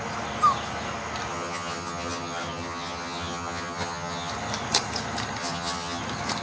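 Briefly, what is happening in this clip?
Puppies nursing at a mother dog's teats: faint scattered clicks and smacks of suckling.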